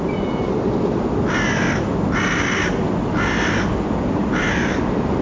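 A crow cawing four times, each caw short and harsh, about one a second, over steady low background noise.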